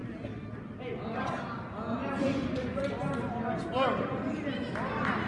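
Several voices of spectators and coaches shouting and calling out at once, echoing in a school gymnasium, growing louder about a second in.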